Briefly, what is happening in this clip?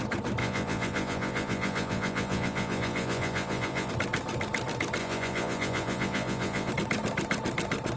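Sewing-and-embroidery machine, driven by its foot pedal, stitching steadily at speed, running the outline stitch all the way around an in-the-hoop stuffed monkey.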